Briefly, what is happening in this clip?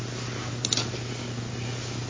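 Computer mouse clicking.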